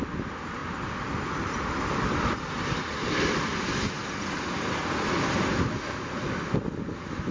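Jet engines of an Embraer E-Jet airliner on final approach and flaring over the runway, a steady rumble heavily buffeted by wind on the microphone, with two brief dips where the shots change.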